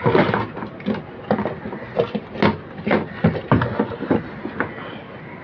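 Handling noise from an inverter circuit board and its attached wires and panel being turned over, shifted and set down on a table: a series of irregular clicks, knocks and rustles.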